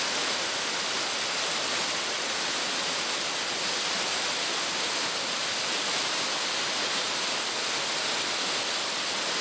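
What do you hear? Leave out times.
Mountain stream rushing over rock slabs and small stepped waterfalls: a steady, loud rush of water.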